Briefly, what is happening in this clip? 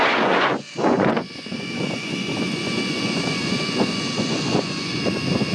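Zip line trolley's pulley wheels running along the steel cable: a steady multi-tone whine that slowly falls in pitch as the rider slows, with scattered clicks.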